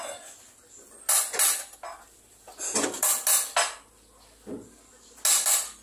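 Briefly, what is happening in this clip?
Light metallic jingling and clinking in several short bursts of quick strokes, with pauses between them.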